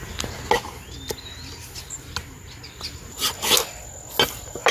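Meat cleaver chopping raw pig's leg on a round wooden chopping block: several sharp chops at uneven intervals, the two hardest close together near the end.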